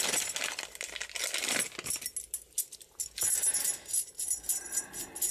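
Plastic bag crinkling as a new lock cylinder and its keys are unwrapped, then from about three seconds in, small metal clicks and clinks with a bright ring as the cylinder and keys are handled.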